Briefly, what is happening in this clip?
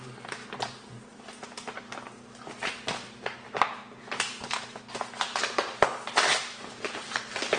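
Mailing package being handled and unwrapped: irregular crinkling and rustling of plastic and paper packaging, with a faint steady hum underneath.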